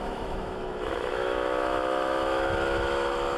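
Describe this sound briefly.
Modified Yamaha V80 two-stroke engine, fitted with a Ninja R cylinder block and head and a freshly fitted aftermarket exhaust, running hard at speed.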